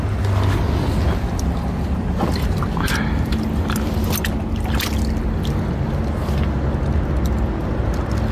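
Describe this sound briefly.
Small sea waves sloshing and gurgling against shoreline rocks over a steady low rumble.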